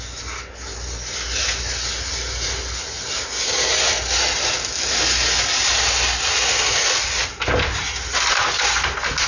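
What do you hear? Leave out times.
Paper facing being peeled off a sheet of foam core board.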